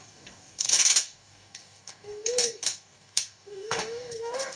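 Silver wrapping paper rustling and crinkling as it is handled, with a loud rustle about a second in and several sharp clicks and taps after it. A wavering hum comes twice in the second half.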